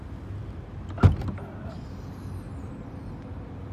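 Trunk latch of an Audi S4 releasing with a single sharp clunk about a second in, followed by the manual trunk lid swinging up.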